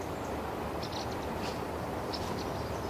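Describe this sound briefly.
Outdoor background ambience: a steady hiss with faint, short high chirps of small birds scattered through it.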